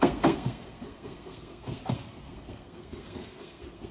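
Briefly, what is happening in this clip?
Odakyu 3000 series electric train pulling out of a station and picking up speed past the platform.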